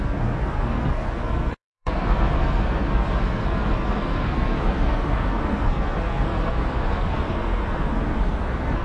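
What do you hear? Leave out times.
Steady rushing noise of a thunderstorm's wind and rain, with uneven low rumble.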